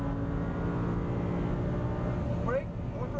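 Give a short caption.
Audi R8 V10 engine pulling hard under full throttle after an upshift, heard from inside the cabin.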